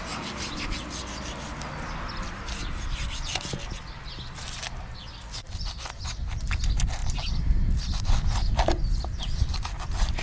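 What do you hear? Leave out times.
Knife cutting and scraping through a raw beef joint on a wooden cutting board.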